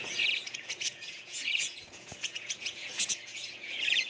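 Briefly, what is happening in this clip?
A flock of budgerigars chattering: a constant stream of short overlapping chirps and squawks, with no pause.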